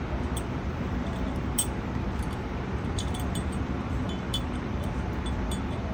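Scattered light metallic tinkles and clicks over a steady low hum, with one sharper click about one and a half seconds in.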